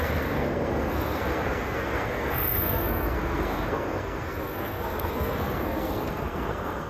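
Steady rumble of a distant engine passing by, easing off a little near the end.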